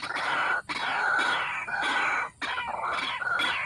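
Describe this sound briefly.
Waterhen calls.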